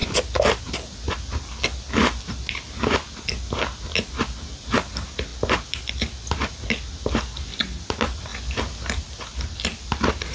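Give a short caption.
Close-miked eating of a chocolate-shelled mini chocolate cupcake: a steady run of crisp clicks and crackles from biting and chewing.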